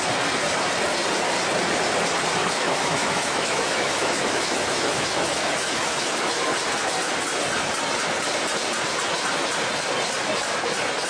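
Many people clapping and banging steel plates (thalis) from the surrounding apartment balconies. Together they make a dense, steady clatter.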